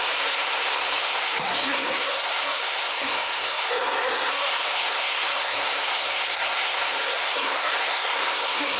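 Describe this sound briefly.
Freshly added red amaranth (kosala saag) leaves and half-cooked potato cubes sizzling in a steel kadai over the flame, a steady frying hiss that slowly swells, with a few faint clicks.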